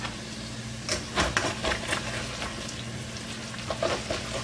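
Diced potatoes sizzling steadily in a covered frying pan as they are stirred and turned, with a few scrapes and knocks in the pan about a second in and again near the end.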